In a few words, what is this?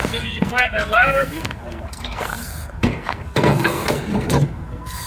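shouting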